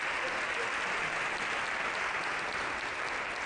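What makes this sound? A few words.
audience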